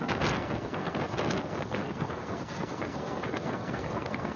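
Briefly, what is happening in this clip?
Wind buffeting the microphone at the open door of a moving passenger train, over the train's steady running noise.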